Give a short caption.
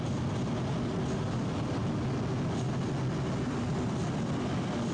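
A fourth-generation LRT-1 light rail train rolling past on the track, a loud steady rumble with a faint hum from its running gear.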